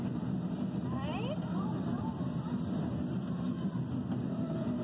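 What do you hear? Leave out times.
Roller coaster train running along its track in a dark indoor ride: a loud, steady rumble.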